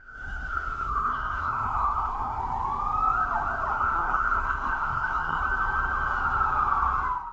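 Emergency-vehicle siren: a slow wail falling in pitch for about three seconds, then a fast warbling yelp, over a steady low rumble. It fades out near the end.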